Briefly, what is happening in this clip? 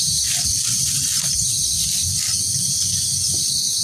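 Steady high-pitched insect chorus, with scattered short crinkles and taps as paper wrappings and plastic bags of food are handled.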